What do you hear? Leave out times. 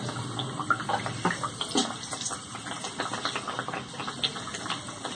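Dal kachori deep-frying in hot oil in a kadai: a steady sizzle with many small crackles and pops.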